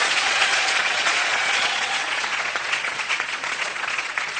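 Studio audience applauding as one dense wash of clapping. About three seconds in it thins into separate claps and gets a little quieter.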